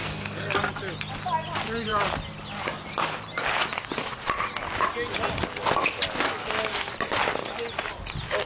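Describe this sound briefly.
Paddles striking a plastic pickleball, sharp pops in quick runs during rallies, with the ball bouncing on the hard court between hits.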